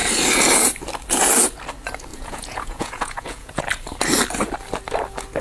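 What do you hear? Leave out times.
Slurping and chewing of braised glass noodles with rice.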